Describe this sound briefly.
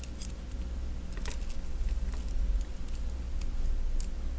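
Copper chain links and jewelry wire clicking lightly as they are handled and the wire is threaded through a link: a scattered handful of small ticks at irregular intervals, over a faint low hum.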